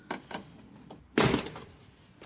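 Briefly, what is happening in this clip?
Mercedes-Benz W205 C-Class rear door panel being pulled off the door, its plastic retaining clips popping loose. It comes as a string of sharp snaps and knocks.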